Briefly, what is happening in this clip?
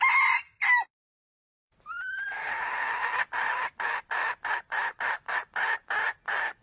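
Red junglefowl calling.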